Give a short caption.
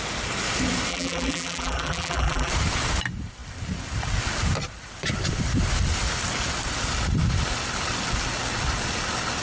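Steady sizzling hiss of a tomato and onion sauce in a wok, with scattered knocks and scrapes of a nylon slotted turner as the sauce is scooped out. The hiss breaks off briefly a few times.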